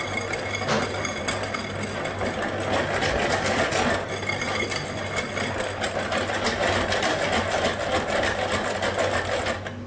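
Wire whisk beating cake batter fast in a glass bowl: a quick, steady, rhythmic clatter of the wires against the glass that stops near the end.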